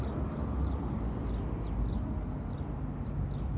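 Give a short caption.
A tram running along the line, a steady low rumble that slowly fades.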